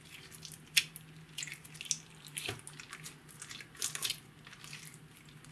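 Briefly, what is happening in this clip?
Hands squishing and kneading a glossy clear slime mixed with makeup and glitter.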